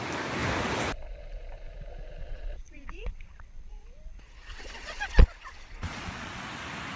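Ocean surf and wind noise, giving way for a few seconds to quieter water sloshing, with one loud, sharp thump a little before five and a half seconds in; the steady surf hiss comes back after it.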